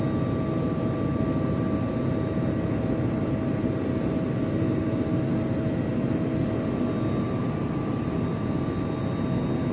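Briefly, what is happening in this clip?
Steady machine hum of a CNC lathe running: an even drone with several thin, steady whining tones on top.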